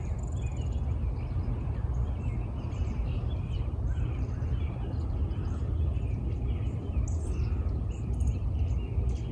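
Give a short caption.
Dawn chorus: many small birds chirping and calling.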